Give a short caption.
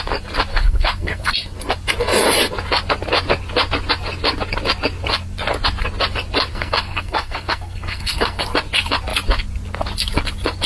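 Close-miked eating: continuous wet, crunchy chewing with many small clicks.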